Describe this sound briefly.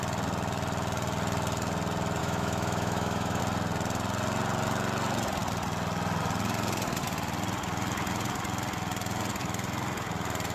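Ride-on lawn mower's petrol engine running steadily.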